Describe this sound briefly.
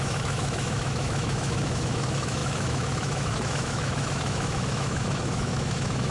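Diesel train engine running steadily under load with a heavy low drone.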